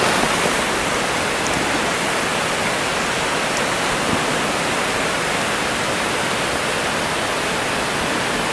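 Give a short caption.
Steady rush of a mountain waterfall, an even hiss of falling water.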